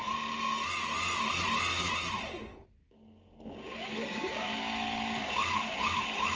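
Two Turnigy SK3 4250 350 Kv brushless outrunner motors driving a Ripstik's wheels through toothed belts, running unloaded with the board upside down: a whine whose pitch rises and falls with quick throttle pulses. It winds down and stops a little over two seconds in, spins up again about a second later, pulses in pitch several times, and winds down near the end.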